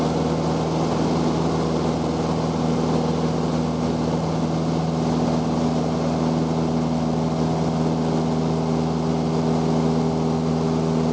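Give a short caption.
1978 Cessna 172's four-cylinder Lycoming engine and two-blade propeller running steadily in flight, heard inside the cabin as an even drone.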